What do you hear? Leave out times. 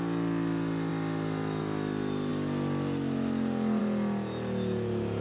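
Twin-turbo LS V8 with a BTR Stage 3 turbo cam, in a green Fox body Mustang, making a wide-open pull on a chassis dyno. It runs steadily.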